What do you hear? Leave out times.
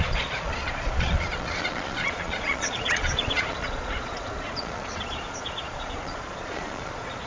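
Wild turkeys calling faintly: scattered bursts of short, rapid notes through the whole stretch.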